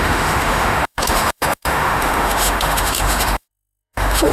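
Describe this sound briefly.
Scissors cutting through a thin cardboard disc, with a few sharp snips of the blades over a faint steady background hiss.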